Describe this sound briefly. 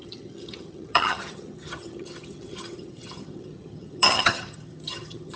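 A metal spoon stirring thick gelled cranberry sauce with onion soup mix and brown sugar in a glass bowl, knocking and scraping against the glass.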